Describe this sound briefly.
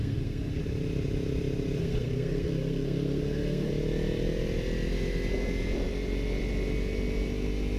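Sport motorcycle engine running under way.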